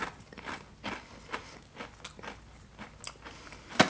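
A person chewing a Pringles potato chip with the mouth closed, with irregular crunches a couple of times a second.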